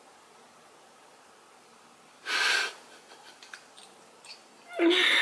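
A woman's sharp breath, a few faint light clicks, then near the end a short wordless vocal sound, loud and falling in pitch.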